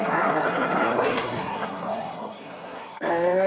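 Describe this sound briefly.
Cars accelerating hard in a run of amateur street clips: engines revving and tyres squealing.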